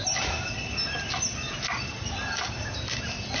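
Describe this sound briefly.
Birds chirping over a steady high-pitched insect drone, with a few sharp knife chops on a wooden cutting board.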